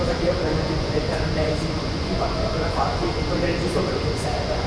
Ascolto il tuo cuore, città, I listen to your heart, city. Several chapters **SCROLL DOWN FOR ALL RECORDINGS** - Evening, first day of students college re-opening in the time of COVID19 Soundscape
"Evening, first day of students college re-opening in the time of COVID19" Soundscape
Chapter CXXII of Ascolto il tuo cuore, città. I listen to your heart, city
Tuesday, September 1st, 2020, five months and twenty-one days after the first soundwalk (March 10th) during the night of closure by the law of all the public places due to the epidemic of COVID19.
Start at 10:36 p.m. end at 11:29 p.m. duration of recording 52’51”
The student's college (Collegio Universitario Renato Einaudi) opens on this day after summer vacation.